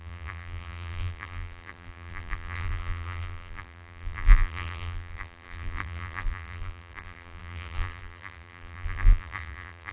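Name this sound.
skis on snow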